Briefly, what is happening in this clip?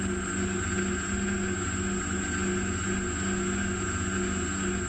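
Heavy-lift quadcopter's electric motors and propellers droning steadily, heard from the craft's own onboard camera, with a low rumble underneath and a thin high whine. The pitch wavers a little now and then as the motors adjust.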